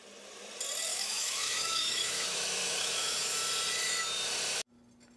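Bench belt grinder spinning up with a rising whine, then grinding a stainless steel exhaust tube held against the abrasive belt, a loud, even rasping hiss from about half a second in. It cuts off abruptly near the end, leaving a faint steady hum.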